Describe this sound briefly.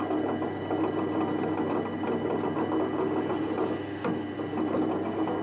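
Bosch PMR500 trim router in a router table spinning down after being switched off.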